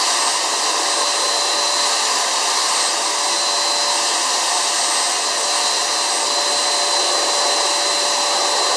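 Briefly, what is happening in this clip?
White vacuum cleaner running steadily, a steady whine over the rush of air as its nozzle sucks at sheets and comforters.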